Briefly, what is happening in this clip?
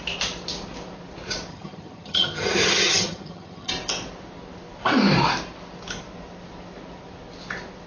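Crab legs being cracked with the teeth and sucked: scattered sharp shell clicks and cracks.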